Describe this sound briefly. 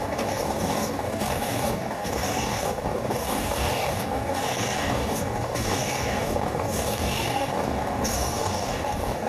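Hand chisel cutting into a wooden blank spinning on a wood lathe.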